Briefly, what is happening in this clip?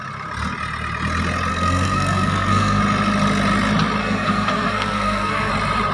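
JCB 3DX backhoe loader's diesel engine running under working load, its speed rising and falling several times as the loader arm and bucket are worked, with a steady high whine over it. The sound drops briefly a few times.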